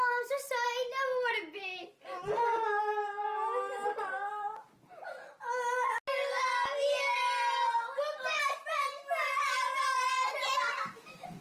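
A young girl's high, wordless voice held in long notes that waver in pitch, about four stretches with short breaks between them.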